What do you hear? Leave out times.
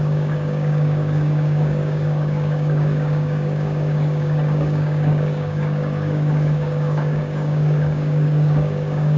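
Candy front-loading washing machine running mid-cycle, its drum turning laundry in sudsy water, with a steady hum and water swishing.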